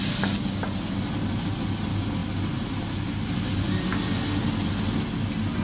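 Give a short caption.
Onion-tomato masala sizzling in hot oil in a wok and being stirred with a wooden spatula, with small scrapes and taps on the pan.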